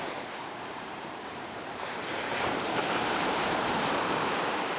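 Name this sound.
ocean waves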